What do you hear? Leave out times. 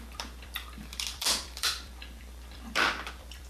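Snow crab leg shell cracking as it is snapped apart by hand: four sharp cracks with smaller crackles between them.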